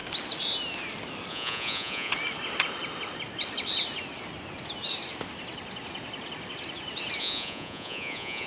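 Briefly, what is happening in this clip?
Dawn chorus of several songbird species.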